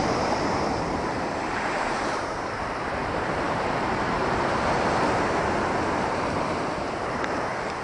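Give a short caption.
Sea surf: waves breaking and washing up the shore.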